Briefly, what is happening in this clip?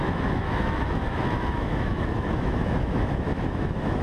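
Subaru BRZ tS flat-four engine and road noise while driving.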